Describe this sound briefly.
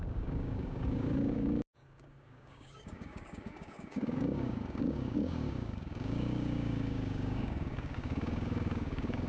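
Dirt bike engine running under changing throttle, its pitch rising and falling as the bike rides along.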